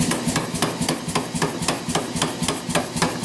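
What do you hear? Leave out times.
Power hammer striking a red-hot 3/4-inch steel bar in a rapid, steady run of blows, drawing it out and tapering it into a tong rein.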